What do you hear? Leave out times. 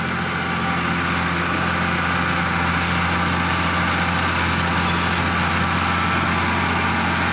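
John Deere 6150R tractor's six-cylinder diesel engine running steadily under load while pulling a five-furrow semi-mounted plough through the soil.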